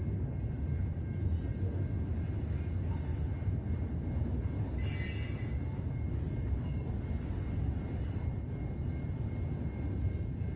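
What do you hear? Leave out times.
Freight train of empty gondola cars rolling through a level crossing: a steady rumble of wheels on the rails.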